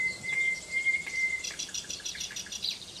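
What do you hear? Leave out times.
Songbirds singing in short varied phrases of high chirps, sweeps and rapid trills.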